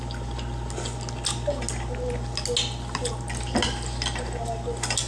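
Eating noodle soup with chopsticks and a spoon: scattered small clicks and taps of the utensils against a ceramic bowl, with faint wet mouth sounds of chewing.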